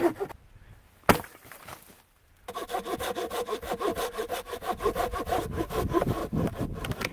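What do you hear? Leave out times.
Hand saw cutting through wood in several bouts of rapid back-and-forth strokes, with short pauses between them.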